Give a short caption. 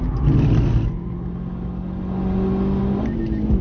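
2003 Subaru Impreza WRX STI's turbocharged flat-four engine at speed on a race track, its pitch climbing and dropping again and again as the car accelerates through the gears and slows for corners.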